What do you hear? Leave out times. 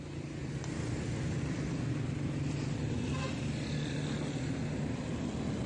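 Street traffic.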